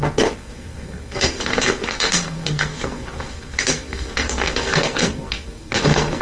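Computer keyboard keys clicking in short, irregular runs of typing.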